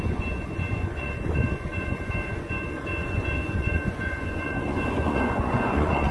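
Railroad crossing bells ringing steadily over the low rumble of an intermodal freight train rolling through the crossing.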